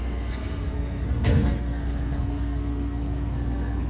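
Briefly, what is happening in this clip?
Steady low drone of a running engine.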